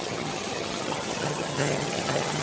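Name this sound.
water discharge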